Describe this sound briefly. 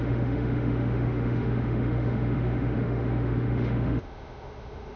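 A steady kitchen hum with a low electrical buzz.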